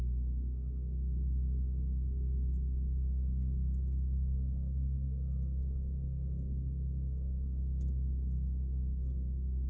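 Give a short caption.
Car or light truck driving slowly on a gravel road, heard from inside the cab: a steady low engine and road drone.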